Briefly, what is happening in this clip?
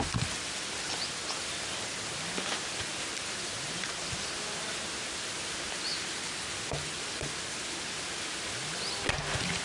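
A STIHL hatchet chopping into and splitting a short log round.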